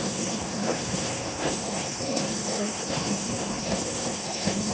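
Autoprint sheet-fed offset printing press running: a steady machine hum with a high hiss, swelling about once a second as it cycles.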